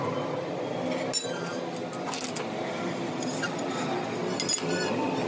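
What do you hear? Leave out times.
Stainless steel square tubes clinking: a hammer tapping the steel and tubes knocking together on a concrete floor, a handful of sharp ringing strikes at irregular intervals over a steady hum.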